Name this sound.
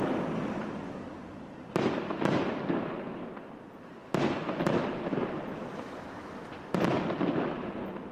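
fireworks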